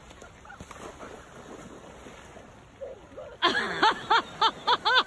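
Waves washing on a beach, a steady low wash. About three and a half seconds in, a rapid run of loud high-pitched squeals starts, about four a second.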